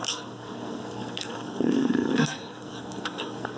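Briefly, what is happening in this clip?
Close-up eating sounds: king crab leg shells cracking and crunching as a plastic fork pries out the meat, with chewing and scattered sharp clicks.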